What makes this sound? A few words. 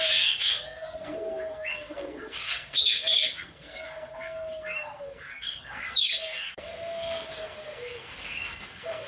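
pigeon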